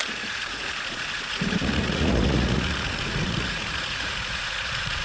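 A heavy engine rumbling over a steady hiss, the deep low rumble swelling in about one and a half seconds in and easing off toward the end.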